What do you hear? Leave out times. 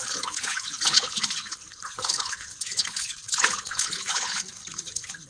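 Water splashing in irregular bursts as live small fish thrash in a metal basin of water.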